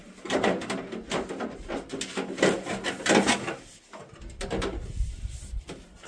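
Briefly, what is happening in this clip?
Metal chimney pipe sections scraping, rattling and knocking as the new section is forced onto the old one, which resists because the pipe is not perfectly round.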